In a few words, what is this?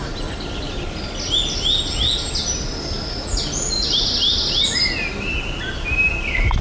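bird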